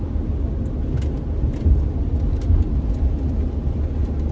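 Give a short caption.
Cabin noise of a Mercedes-Benz van on the move: a steady low rumble of engine and tyres, with a few faint scattered ticks.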